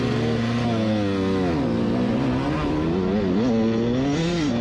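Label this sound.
dirt bike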